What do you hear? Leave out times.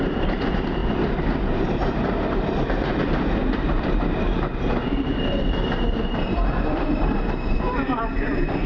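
Subway trains in an underground station. An R160 train pulls out past the platform with a loud, steady rumble and clatter of wheels.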